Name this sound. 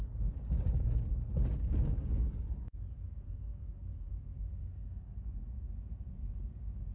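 wind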